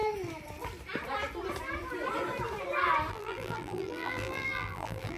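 Several children chattering and calling out at play, their voices overlapping.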